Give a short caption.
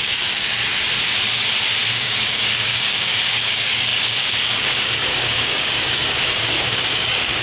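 Steam hissing loudly and steadily from the boiler of the South African Class 26 'Red Devil' steam locomotive while it stands in steam.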